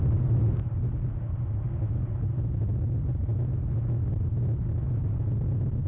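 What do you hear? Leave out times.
Steady, loud low rumble with no clear breaks.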